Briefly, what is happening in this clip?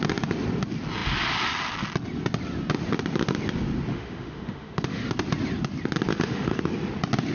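Aerial fireworks display: a continuous barrage of rapid bangs and crackling from shells bursting overhead.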